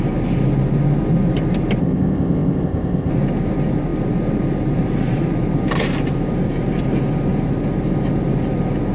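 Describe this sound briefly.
Steady low rumble of a car idling, heard from inside its cabin.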